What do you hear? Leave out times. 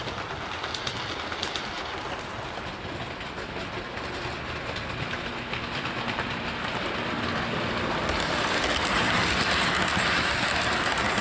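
Hornby OO-gauge Class 50 model diesel and its coaches running round a model railway layout: the loco's electric motor hums and the wheels rattle over the track.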